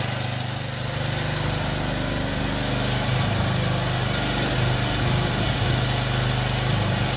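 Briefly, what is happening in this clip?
AGROTK H13R mini excavator's small engine running steadily while the boom, arm and bucket are worked and the cab swings, its level swelling and dipping as the machine moves.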